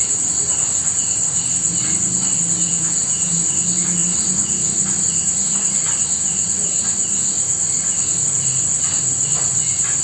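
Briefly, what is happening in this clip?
A steady night chorus of insects: a loud, continuous high-pitched trill.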